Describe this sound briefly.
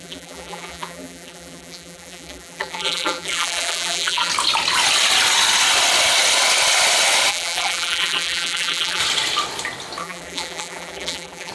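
Water from a handheld shower head spraying, in two runs.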